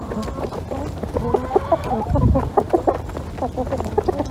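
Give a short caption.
Chickens clucking softly.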